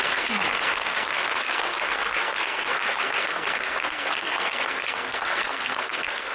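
An audience applauding: steady, dense clapping that starts at once and dies away near the end.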